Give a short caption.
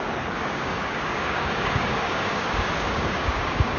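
Small waves breaking and washing up a sandy beach: a steady surf wash that swells and eases.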